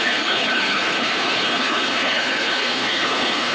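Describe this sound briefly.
Monarch 10EE toolroom lathe's spindle drive running in the open-belt high range, a steady machine whine with several tones slowly rising in pitch as the spindle speeds up toward 4,000 RPM.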